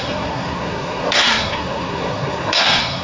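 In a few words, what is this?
hammer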